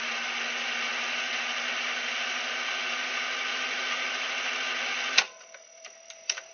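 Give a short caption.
Clarion car radio-cassette player's tape mechanism whirring steadily with a low hum, as in a fast wind.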